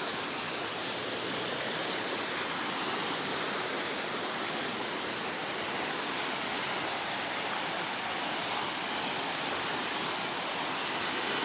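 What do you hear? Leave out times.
Jhelum River rapids rushing steadily over rocks, a continuous full roar of white water.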